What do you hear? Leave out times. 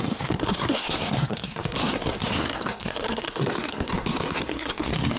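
Packaging being handled by hand, crinkling and rustling with dense, irregular crackles throughout.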